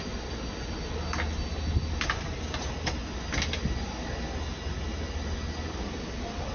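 Steady low machinery hum, with several short sharp clicks in the first half as small parts and wiring are handled.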